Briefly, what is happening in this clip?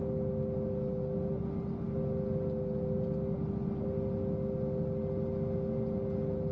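Steady running drone of a farm machine heard from inside its cab, with a constant whine and a slightly higher whine that keeps dropping out and coming back.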